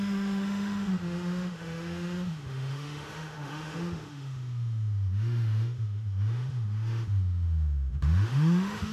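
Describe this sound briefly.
Small Suzuki Samurai-type 4x4's engine revving hard and falling back again and again as the jeep churns through deep mud.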